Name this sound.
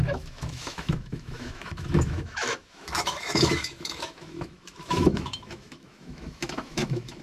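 footsteps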